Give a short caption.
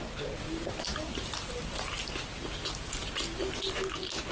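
Close-up eating of corn on the cob.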